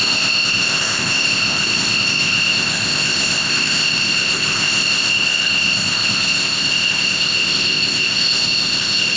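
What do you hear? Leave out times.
Aircraft turbine engines running at idle: a steady high-pitched whine over a constant rushing noise.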